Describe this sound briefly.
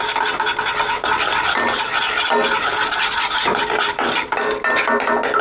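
Metal utensil stirring fast and scraping in a stainless steel pot, with frequent quick clinks against the pot, as flour is beaten into hot, sizzling melted kaymak (clotted cream) to make kuymak.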